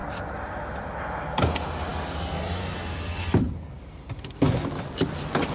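Pickup truck engine idling, heard from inside the cab as a steady low hum, with several sharp knocks and clunks of handling inside the cab. The loudest comes about halfway through, and a quick run of them near the end.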